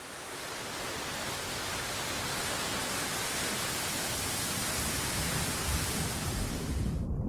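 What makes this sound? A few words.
sound effect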